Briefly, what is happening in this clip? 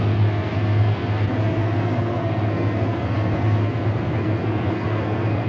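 Engines of heavy concrete-paving machinery running steadily with a constant low hum.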